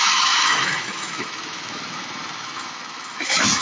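Perlite mortar packing machine working on a clamped bag: a loud rush of hissing air that fades over about a second, then a low steady run, with another short hiss near the end.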